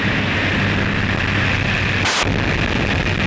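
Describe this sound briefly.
Light aircraft's piston engine and propeller heard from inside the cabin in flight: a loud, steady drone with rushing air noise.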